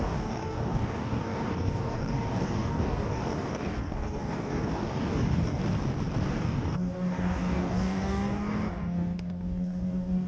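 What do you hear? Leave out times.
Sport bike engine under hard acceleration at highway speed.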